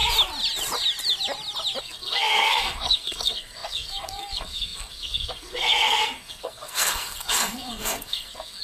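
Chickens in the yard: chicks peep quickly and constantly, with a few lower clucking calls. A couple of sharp clicks come about six and a half seconds in.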